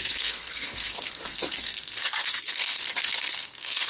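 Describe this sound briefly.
Crinkling and rustling handling noise with many scattered clicks as a VHS videocassette is handled close to the microphone.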